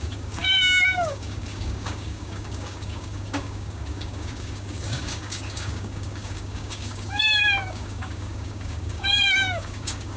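Kitten meowing three times at a closed door, calling for the person on the other side. The first meow comes about half a second in and two more come close together near the end, each dropping in pitch as it ends. A faint steady low hum runs underneath.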